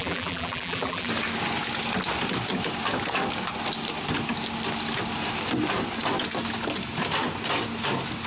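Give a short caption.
A boat engine running steadily, under a dense, irregular crackle of many small sharp clicks.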